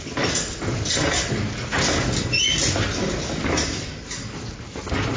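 Sheep milling in a straw-bedded pen: hooves shuffling and pattering in the bedding, with scattered light knocks. A short high squeak sounds about two and a half seconds in.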